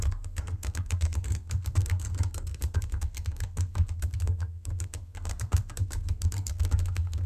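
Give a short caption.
Fast, continuous typing on a Corne split mechanical keyboard with tactile brown switches: a rapid, uneven run of key strokes.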